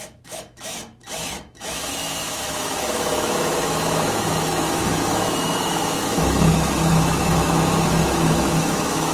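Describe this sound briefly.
Cordless drill with a 3/4-inch spade bit boring into a wooden door.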